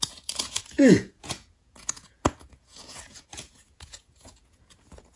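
Trading cards being slid one behind another in the hand: light clicks and scrapes of card stock. About a second in there is a brief, louder voice sound that falls in pitch.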